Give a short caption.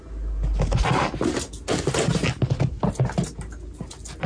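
A tabby cat running and pouncing on carpet.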